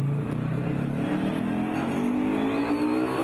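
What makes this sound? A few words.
revving engine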